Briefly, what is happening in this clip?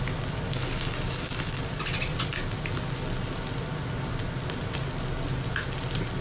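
Meat sizzling on a tabletop yakiniku grill plate: a steady frying hiss with scattered sharp pops and crackles.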